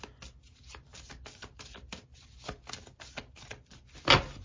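Tarot cards being shuffled by hand: a quick run of soft, crisp card clicks, several a second, with one louder snap about four seconds in.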